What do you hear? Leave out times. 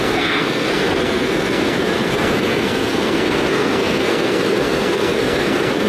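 Heavy rain pouring down steadily on a tent roof.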